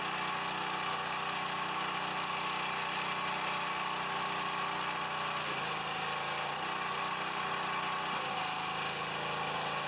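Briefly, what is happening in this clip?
Gas-engine pressure washer running steadily under the hiss of its spray, the engine's pitch shifting briefly a few times.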